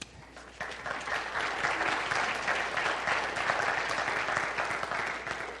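Church congregation applauding, building up about half a second in and dying away near the end.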